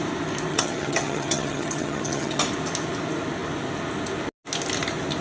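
Cumin and mustard seeds frying in hot oil for a tadka: a steady sizzle with scattered sharp pops and crackles. The sound cuts out for an instant about four and a half seconds in.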